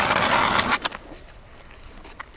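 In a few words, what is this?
ice auger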